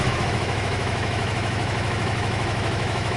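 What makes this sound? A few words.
motorcycle engine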